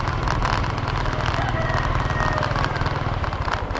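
Engine of a moving road vehicle running steadily, with an even low pulse.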